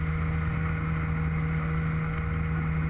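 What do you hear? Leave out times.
Motorboat engine running steadily at an unchanging pitch as the boat cruises, with a constant low hum.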